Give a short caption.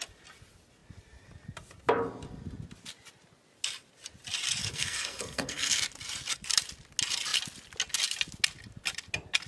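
A metal rake scraping and dragging through crushed gravel, with dense gritty crunching and clicking of stones.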